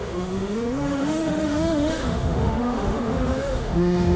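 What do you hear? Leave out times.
Radio-controlled short course racing cars running on the track, their motors rising and falling in pitch again and again as they speed up and slow down around the course.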